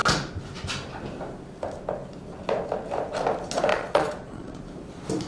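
Light clicks, taps and rustles of small objects being handled on a tabletop: a sharp click shortly after the start, then a quick run of taps and brushes between about two and a half and three and a half seconds in.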